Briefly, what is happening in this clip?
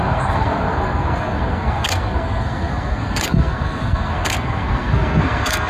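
Steady rumble of freeway traffic.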